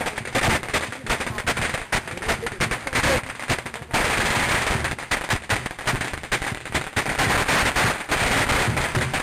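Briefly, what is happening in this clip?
Long strings of firecrackers going off in a dense, continuous rattle of rapid bangs, very loud.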